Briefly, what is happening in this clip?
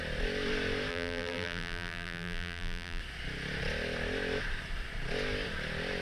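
Enduro dirt bike engine heard close up from on board, running hard with the revs rising and falling as the throttle is worked over rough ground.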